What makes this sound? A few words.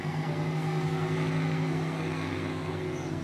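engine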